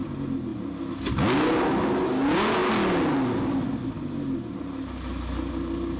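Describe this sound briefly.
Audi R8's 5.2-litre V10 revved in short blips through an Xcentric valvetronic exhaust: three quieter revs with the exhaust valves closed.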